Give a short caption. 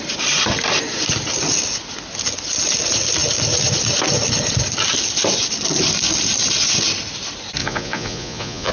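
A toothbrush scrubbing the rubber boot of a Honda Fit ignition coil during cleaning.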